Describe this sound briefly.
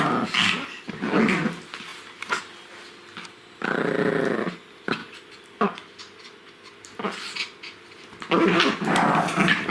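Two Pomeranian spitz dogs play-fighting and growling at each other in rough bouts.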